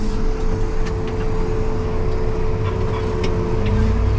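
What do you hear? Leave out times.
Tractor engine running steadily under way.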